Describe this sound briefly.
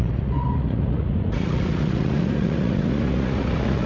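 City traffic noise dominated by motorcycle and scooter engines.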